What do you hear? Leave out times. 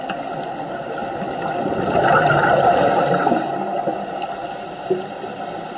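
Scuba diver breathing underwater, heard through the camera housing.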